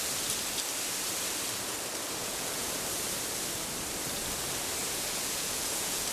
Après-midi. Vent moyen sur des plants de bambou.
Evening. Medium wind on bambou plants.
April 2019.
/Zoom h5 internal xy mic
Bretagne, France métropolitaine, France, 22 April